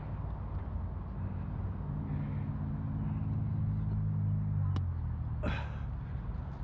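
A motor vehicle's engine droning over steady outdoor background noise, swelling for a few seconds and then fading out. A sharp click comes about four and a half seconds in and a louder knock about a second later.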